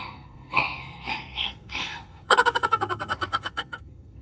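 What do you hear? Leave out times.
Laughter: a few short voiced bursts.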